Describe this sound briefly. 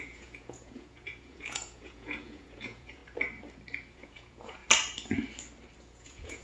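Close-miked chewing of a mouthful of turkey sandwich with the mouth closed.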